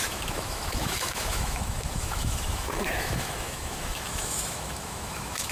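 A hooked carp splashing at the surface of the lake water as it is played in close, with a few sharp splashes near the end over a steady low rumble.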